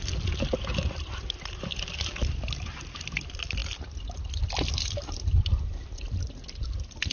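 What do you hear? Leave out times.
Water running from an outdoor tap, splashing and trickling onto a pumpkin in a concrete basin as it is washed.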